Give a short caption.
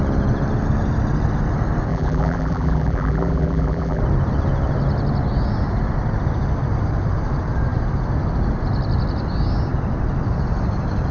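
Small electric ornithopter in flight: its brushless motor and reduction gears drive the flapping wings, making a steady mechanical whir with a strong high hiss.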